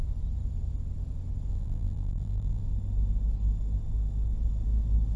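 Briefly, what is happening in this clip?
Steady low rumble of a car's engine and tyres heard from inside the cabin while driving.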